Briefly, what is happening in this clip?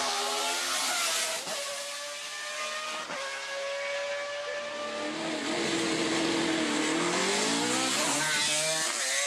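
Judd V8 hillclimb race car at full throttle. The engine note climbs and drops over and over as it shifts up through the gears.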